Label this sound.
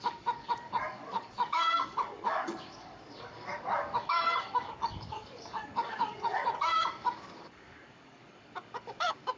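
rooster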